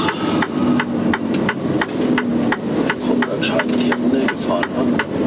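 Inside a heavy truck's cab while driving: a steady engine hum, with sharp, regular clicking about three times a second on top.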